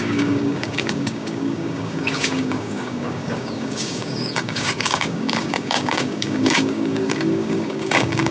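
A heat gun's blower cuts off just after the start. Then a sheet of vinyl wrap film crinkles and crackles as it is handled and stretched, with a cluster of sharper crackles in the middle.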